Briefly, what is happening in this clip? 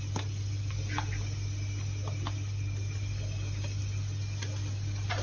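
Cumin seeds sizzling faintly in hot ghee and oil in a steel pressure cooker, under a steady low hum.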